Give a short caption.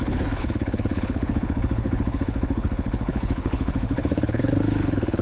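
KTM 690 Enduro R's single-cylinder engine running as the bike is ridden off-road at low revs, the engine note rising and falling a couple of times with the throttle.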